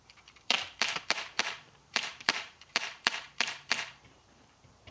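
Pellet gun firing a rapid string of about a dozen sharp cracks over some three seconds, about three shots a second, at a bag of dog fur that is knocked over.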